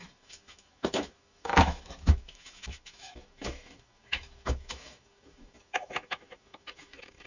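Handling noise from a heavy metal three-jaw chuck and a wooden board being set down and shifted on a drill press table: a few solid knocks, loudest about one and a half seconds in, with short scrapes and lighter clicks after.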